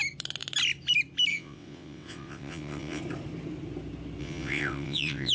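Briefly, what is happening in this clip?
Common myna chattering loudly in rapid runs of harsh, clicking chirps. Four long bouts are broken by short pauses.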